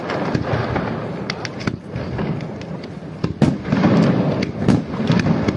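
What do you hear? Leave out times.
Large fireworks display going off.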